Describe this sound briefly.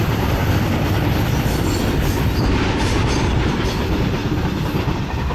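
Indian Railways freight train of covered goods wagons passing.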